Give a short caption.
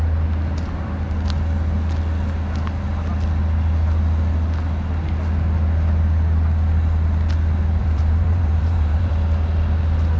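Outdoor city ambience: a steady low rumble of distant road traffic, with a few faint clicks.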